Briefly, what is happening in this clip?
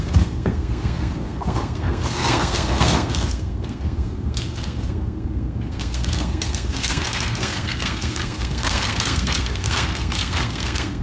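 Paper and plastic packaging rustling and crinkling in bursts as a gift is unwrapped and handled.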